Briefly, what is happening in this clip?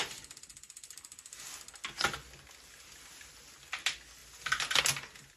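Sharp, irregular mechanical clicks over a faint fast ticking, from a bicycle's SRAM Spectro S7 seven-speed internal gear hub and its clickbox shift mechanism.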